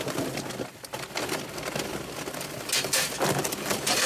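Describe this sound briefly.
Charcoal briquettes poured from a paper bag into metal chimney starters.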